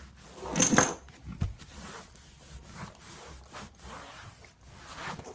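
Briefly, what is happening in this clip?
Metal buckles on a horse's girth clinking and rattling as the girth is handled, with cloth rustling.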